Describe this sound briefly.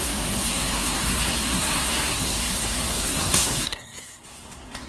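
Mask breathing-valve ultrasonic welding machine running through its cycle.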